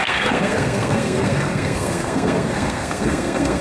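Indistinct voices of people talking across a gymnasium, with one sharp knock right at the start.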